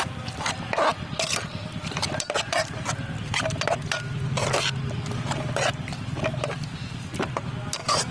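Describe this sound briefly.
Metal spoon stirring and scraping in an aluminium pot, mixing chopped green onions into a moist white mixture: irregular scrapes and clinks against the pot, over a steady low hum.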